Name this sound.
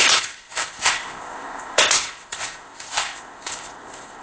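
airsoft shotgun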